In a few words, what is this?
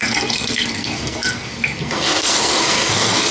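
water tap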